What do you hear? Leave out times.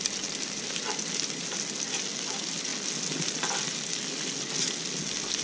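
Seasoned flathead fillets frying in hot oil in pans on a barbecue: a steady sizzle with a few scattered crackles.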